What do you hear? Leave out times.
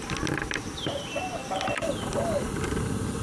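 Dove cooing from the trees in short groups of low arched notes.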